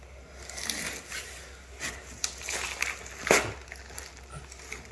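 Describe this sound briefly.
Saw-backed machete blade scraping and sawing in the gap under the edge of vinyl plank flooring, cutting through the silicone bead that holds the planks to the subfloor. Irregular strokes.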